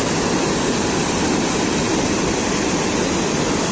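Rain-swollen mountain stream rushing over rocks: a steady white-water noise. Heavy rain has raised both its flow and its sound.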